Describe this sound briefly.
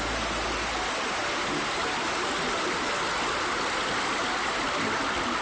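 A steady rushing noise like flowing water, even in level throughout.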